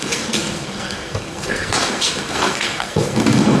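Wrestlers drilling takedowns on gym mats: bare feet scuffing and bodies landing, heard as an irregular string of short slaps, scuffs and thuds.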